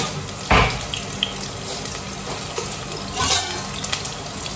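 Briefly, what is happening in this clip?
Garlic, onion and ginger sizzling in hot olive oil in a pot, with scattered clinks and knocks from a spoon, a glass jar and dishes.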